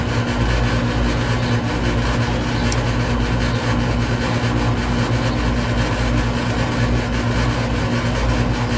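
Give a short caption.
Air conditioning unit running with a steady, even hum.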